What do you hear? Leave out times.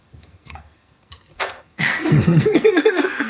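A young girl whimpering and whining in a sulk, in short vocal bursts.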